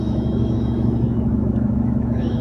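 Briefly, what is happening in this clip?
Car running, heard from inside the cabin: a steady low engine and road rumble with a constant droning hum.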